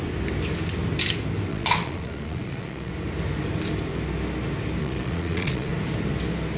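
A knife cutting a strip of material and small metal parts being handled, giving a few sharp clicks and snaps, the loudest two about one and a half seconds in, over a steady low hum.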